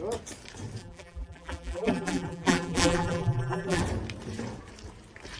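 Short snatches of men's voices with a few knocks and clatters, louder for a second or so near the middle.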